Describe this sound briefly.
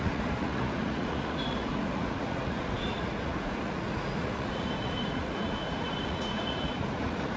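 Steady background noise, a constant rumble and hiss with a few faint passing tones.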